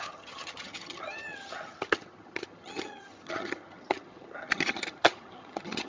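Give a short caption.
Stray cats meowing, several short meows that bend up and down in pitch, with several sharp clicks in between.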